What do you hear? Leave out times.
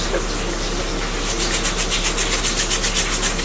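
Hands rolling a piece of bread dough back and forth on a floured work surface.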